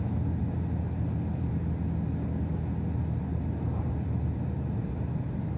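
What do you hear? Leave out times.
Truck engine running at a steady cruise with tyre and road noise, heard from inside the cab as a steady low drone.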